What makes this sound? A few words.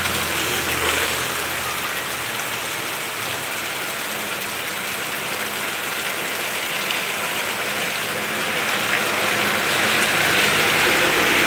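rain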